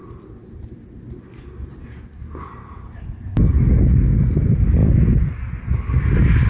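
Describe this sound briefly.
Wind buffeting a handheld microphone outdoors.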